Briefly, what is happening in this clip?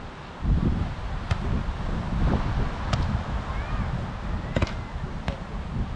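A volleyball being struck by hand during a rally.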